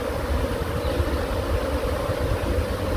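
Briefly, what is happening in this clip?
Steady hum of a honeybee colony flying around its nest, which has been broken open in a brick wall for removal, with wind rumbling on the microphone.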